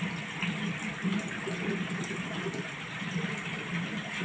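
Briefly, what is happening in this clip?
Aquarium water churning and bubbling steadily from the tank's circulation or aeration.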